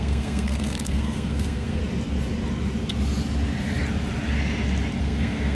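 A steady low background hum, with a few faint clicks.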